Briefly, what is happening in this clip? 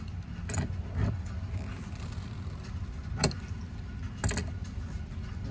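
A handful of sharp metal clicks and clinks from an adjustable wrench and tongue-and-groove pliers working the packing nut of an outdoor hose bib as it is snugged down on the freshly repacked valve stem, over a steady low rumble.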